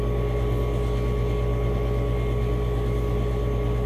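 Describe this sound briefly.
Steady electric motor hum with several steady tones.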